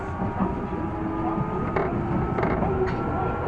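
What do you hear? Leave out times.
Running sound inside an Osaka Metro 30000 series subway car: a steady rumble of wheels on rail with occasional sharp rail-joint clicks, over whining tones from the Mitsubishi IGBT-VVVF traction motors, some of them rising gently in pitch.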